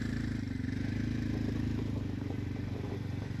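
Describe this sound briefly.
ATV engines running along a dirt track.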